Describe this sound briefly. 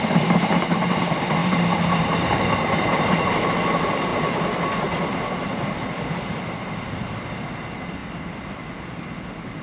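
A diesel train running steadily for most of the stretch, its engine note holding level.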